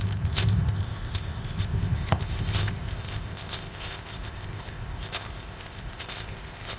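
Thin plastic bag crinkling and crackling as it is pulled open by hand to unwrap a small USB charger adapter, in irregular bursts, with one sharper crackle near the end.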